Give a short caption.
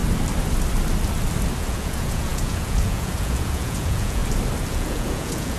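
Steady rain with rolling thunder.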